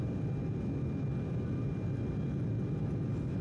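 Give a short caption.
Cabin noise of an Embraer 190 jet climbing after takeoff: a steady low rumble of airflow and its two underwing GE CF34-10E turbofan engines, with faint steady whining tones above it.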